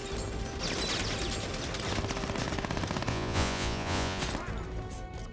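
Automatic gunfire in a film shootout: rapid shots with heavier booming hits about half a second in and again about three and a half seconds in, thinning out near the end.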